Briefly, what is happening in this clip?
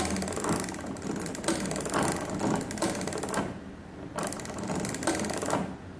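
Setting sliders of a de Colmar arithmometer being pushed along their brass slots, giving a run of small, irregular metallic clicks as each slider steps through its positions. The sliders are being set to 9 to check that they run without too much drag.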